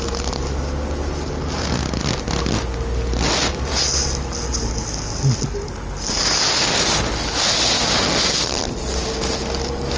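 Inside the cab of a slowly moving pickup truck: a steady low engine and road rumble, with irregular rustling and scraping noises over it.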